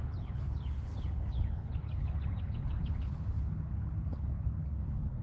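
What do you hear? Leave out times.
A songbird singing: a series of downslurred whistles that come faster and end in a quick trill of about ten short notes, under a steady low rumble.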